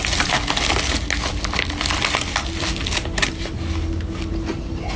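A paper bag crinkling and rustling as it is handled, a quick run of crackles that thins out after about three and a half seconds.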